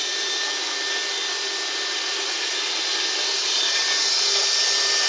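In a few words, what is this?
CNC router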